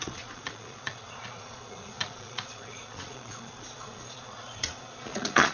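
Small clicks and taps of hands handling a cassette deck mechanism and its small metal and plastic parts on a workbench, with a louder clatter near the end.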